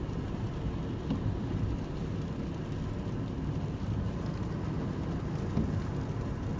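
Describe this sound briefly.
Steady low rumble of a moving passenger vehicle, heard from inside the cabin.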